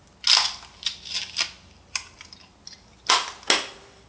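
Mechanical clicks from a Canon AE-1 35mm film SLR's controls as it is worked by hand: one sharp click about half a second in, a run of lighter clicks, then two loud clicks in quick succession a little after three seconds.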